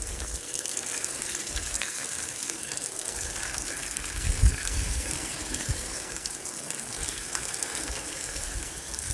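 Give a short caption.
Garden hose spray nozzle spraying water steadily onto a camper's compartment door and its seal in a leak test, the water splattering off the panel and pattering into a plastic tub below.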